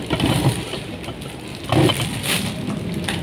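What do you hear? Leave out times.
Cats eating fish scraps: irregular crunching and rustling.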